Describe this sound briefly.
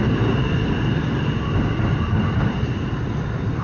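R160 New York subway train pulling out of the station and running off into the tunnel.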